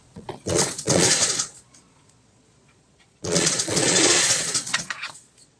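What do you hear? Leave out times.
Industrial sewing machine stitching a seam in two short runs.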